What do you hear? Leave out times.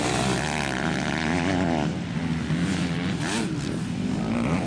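MX2 motocross bike engines revving hard as the bikes race through the track, the pitch rising and falling with throttle and gear changes.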